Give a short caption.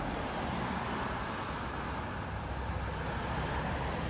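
Road traffic: cars and motorcycles driving past one after another.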